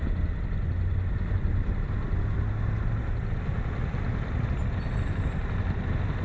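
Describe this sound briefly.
Honda NC700X's parallel-twin engine idling steadily while the bike stands still.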